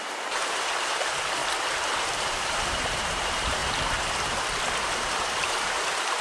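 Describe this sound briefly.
Small rocky stream running, a steady rush of water.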